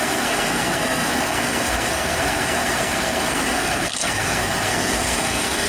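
A motor running steadily at idle, with one brief sharp click about three and a half seconds in.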